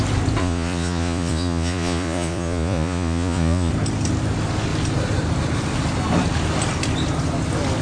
venezia palanca
venezia giudecca: palanca
Venice, Italy, 24 October 2010